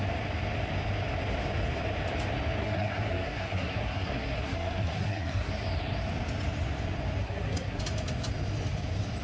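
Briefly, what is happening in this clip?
Passenger train running on the rails: a steady, loud rumble of wheels and coach.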